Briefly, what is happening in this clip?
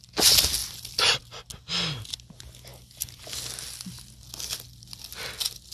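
Irregular crunching and rustling of dry needle litter, twigs and moss as a large bolete is worked out of the forest floor by hand and lifted.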